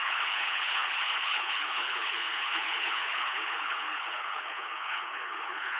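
Sony ICF-SW10 analog shortwave receiver giving a steady hiss of static through its small speaker, with a weak, fading station faintly audible under the noise.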